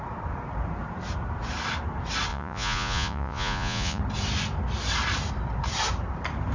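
Paintbrush stroking paint onto the side panel of a shelving unit: a series of short, faint brushing swishes, roughly two a second, starting about a second in.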